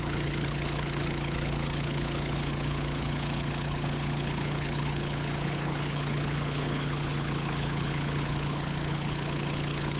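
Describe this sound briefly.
Kohler engine of a Woodland Mills portable band sawmill idling with a few knocks.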